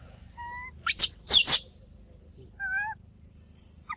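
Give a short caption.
Baby macaque crying: four bursts of shrill, rapid screeching.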